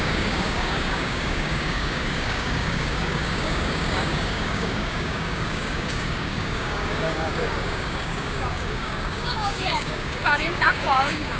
New Taipei City, Taiwan - SoundWalk
Yonghe District, New Taipei City, Taiwan, 7 December, 17:05